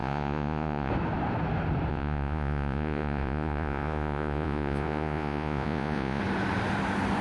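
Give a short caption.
McDonnell Douglas MD-80 jet airliner on final approach with its landing gear down, its rear-mounted Pratt & Whitney JT8D turbofans making a loud, steady rush as it passes low.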